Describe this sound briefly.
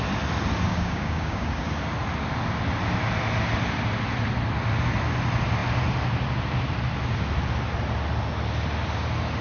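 A freight train of empty coal hoppers rolling past, with the low hum of its GE ES44AC diesel locomotive running steadily.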